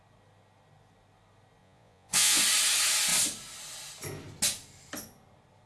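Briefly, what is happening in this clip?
Pneumatic air on a blow moulding machine.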